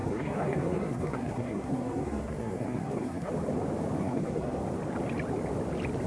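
Steady, muffled underwater water noise, a low rush with faint scattered clicks and ticks.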